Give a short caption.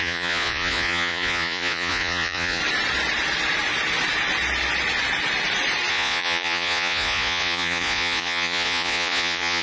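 Sawmill band saw running and cutting lengthwise through a log: a loud, steady noise of the blade and machinery that does not let up.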